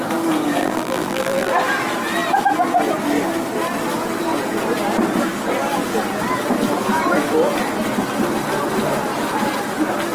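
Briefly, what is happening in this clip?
Indistinct voices of people talking in the background over a steady noise, with no clear words.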